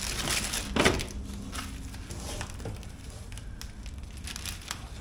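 Clear plastic packaging crinkling and rustling as it is pulled off by hand, with a louder crackle about a second in.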